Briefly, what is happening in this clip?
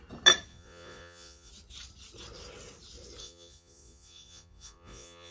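Hands rubbing dried herb seasoning into a raw topside beef joint on a china plate: soft, repeated rubbing strokes.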